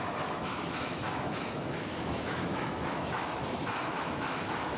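Food-packaging line machinery running: a loud, steady mechanical din with frequent irregular clacks and knocks.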